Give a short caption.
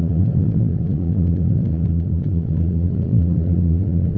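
Jet airliner cabin noise in the climb just after takeoff: a steady low rumble of the engines and airflow.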